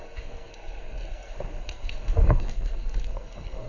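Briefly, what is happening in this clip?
Underwater sound of a freediver.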